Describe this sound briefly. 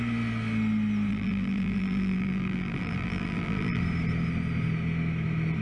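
Kawasaki Ninja 650R's parallel-twin engine lapping a race track.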